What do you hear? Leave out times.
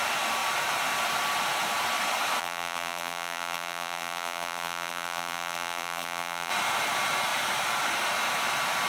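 Handheld hair dryer running on its blower: a steady rush of air with a faint steady whine.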